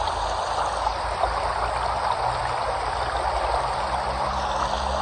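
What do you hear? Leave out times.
Flowing water running steadily, an even rushing hiss with a low rumble beneath that swells and eases in stretches.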